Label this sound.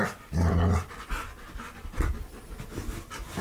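dog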